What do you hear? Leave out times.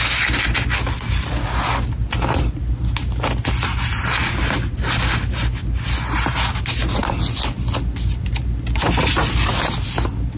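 Paper rustling and scraping as the thick, lace-trimmed pages of a handmade junk journal are turned and an inserted card is handled, with a couple of soft knocks.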